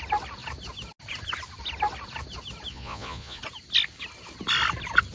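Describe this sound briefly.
A flock of Jumbo Cornish Cross broiler chickens calling, many short falling-pitched peeps and clucks overlapping.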